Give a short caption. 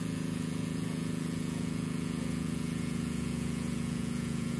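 Pressure washer running steadily under an engine's even drone, with the hiss of high-pressure water from a rotary surface cleaner spinning over wet concrete pavers.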